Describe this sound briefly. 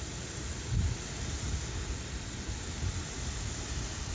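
Orbit Voyager II gear-driven rotor sprinkler running, its water jet giving a continuous steady hiss of spray.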